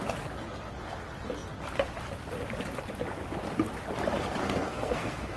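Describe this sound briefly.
Muddy floodwater swirling and churning in a whirlpool, a steady rushing of water with small splashes.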